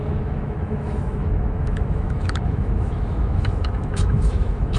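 Wind buffeting the GoPro Hero 7 Black's built-in microphone, a fluctuating low rumble. A few sharp ticks come in the second half.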